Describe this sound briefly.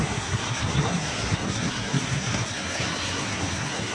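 Strong wind buffeting the microphone in irregular low gusts, over the steady hiss of waves breaking on a rocky shore.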